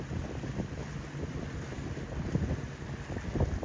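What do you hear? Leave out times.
Wind buffeting the microphone in irregular gusts, over the low drone of a fishing party boat's engines and the churn of choppy waves.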